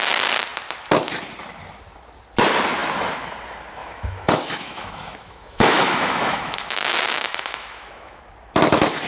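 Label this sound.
fireworks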